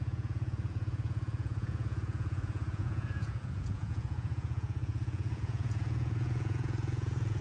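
Tuk-tuk's small motorbike engine running steadily under way, a fast even low pulsing that grows slightly louder in the second half, heard from on board.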